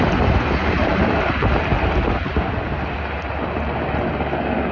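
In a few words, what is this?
helicopter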